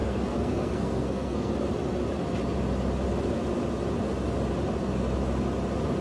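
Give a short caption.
JCB backhoe loader's diesel engine running steadily as it works, a low even hum that swells and eases slightly.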